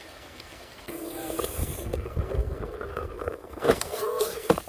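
Creek water running over a small drop. About a second in it gives way to louder riding noise from a Onewheel on a dirt trail, wind buffeting the microphone, with two sharp knocks near the end.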